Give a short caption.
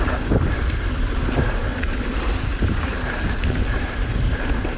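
Mountain bike riding over a dirt and rock trail.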